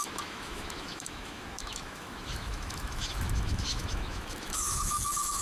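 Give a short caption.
Fishing reel's drag buzzing as a large carp pulls line off it, in two runs.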